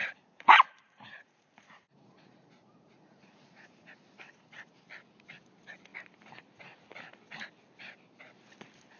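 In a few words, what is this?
dog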